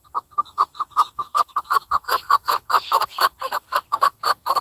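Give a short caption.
Chukar partridge calling.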